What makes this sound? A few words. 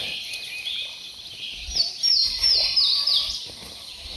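fishing cast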